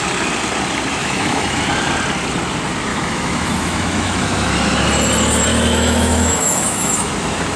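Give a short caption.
Heavily loaded lorry's diesel engine running steadily as the truck pulls round a tight hairpin bend.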